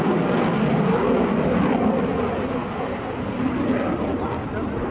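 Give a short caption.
Lockheed Martin F-22 Raptor jet fighter flying overhead.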